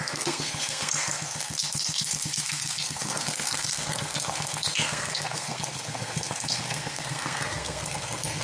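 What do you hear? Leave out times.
Batter-coated stuffed green chilli (chilli bajji) deep-frying in hot oil: a steady, quiet sizzling with many small crackles from the bubbling oil.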